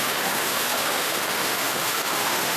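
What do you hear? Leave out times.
Empty grain hopper cars of a freight train rolling past, their steel wheels on the rails giving a steady hiss-like rolling noise.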